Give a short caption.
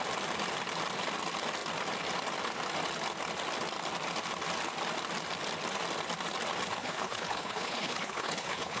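Heavy rain falling steadily on a canvas circus tent and the waterlogged ground around it, an even, unbroken hiss of downpour.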